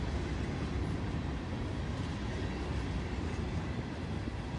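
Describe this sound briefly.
Freight cars rolling past at close range: a steady heavy rumble of steel wheels on the rails with clacking over the rail joints.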